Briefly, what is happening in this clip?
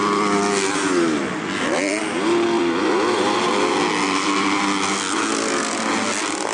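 Several motocross bikes racing on the track. Their engines rev up and drop off again and again, with more than one bike heard at once.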